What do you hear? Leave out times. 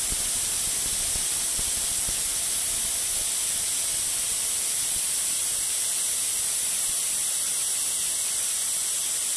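Compressed air hissing steadily through a homemade copper-tube venturi pump driven by an air blow gun, spraying water drawn up from a jar as a fine mist.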